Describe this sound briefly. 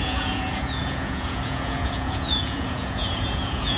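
Small birds chirping outdoors.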